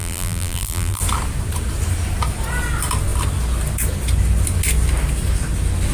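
Sharp plastic clicks and knocks of an action camera in its clear housing being handled and fitted onto a scope camera mount, a handful of separate clicks over a low steady hum.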